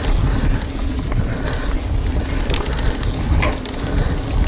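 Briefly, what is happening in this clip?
Wind rumbling on the microphone during a mountain bike ride, with a few small clicks and rattles scattered through.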